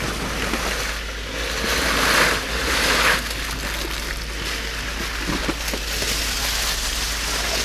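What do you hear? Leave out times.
Open-top 2021 Jeep Wrangler Willys on the move off-road.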